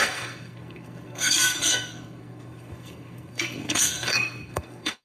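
Glass and metal kitchen items clinking as they are handled on a countertop. A sharp knock comes first, then ringing glass clinks about a second in and again around three and a half seconds in, with a few short knocks near the end.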